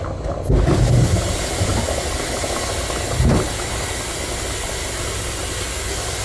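Pot of water with rice in it boiling on an electric stove: a steady hiss that comes in suddenly about half a second in, with a thump at the start and a short knock near the middle.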